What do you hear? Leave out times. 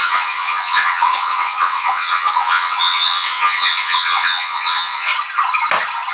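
Chef's knife finely chopping wild garlic leaves on a wooden cutting board.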